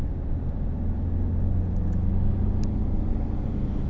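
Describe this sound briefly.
Steady low rumble of a motor vehicle's engine and road noise.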